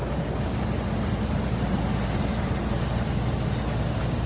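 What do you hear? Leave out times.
Rice combine harvester running steadily while harvesting: a constant engine drone with machinery noise, the engine note shifting slightly a couple of times.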